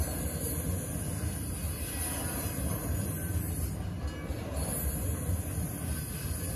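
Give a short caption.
Freight train hopper wagons rolling past over the level crossing: a steady low rumble of wheels on rail.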